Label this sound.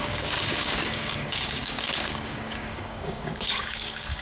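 spoon and jar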